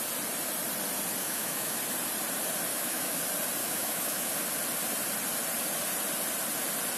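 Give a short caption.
River water rushing over rocks.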